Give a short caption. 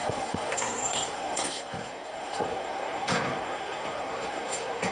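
Metal spatula stirring jackfruit curry in a steel kadhai.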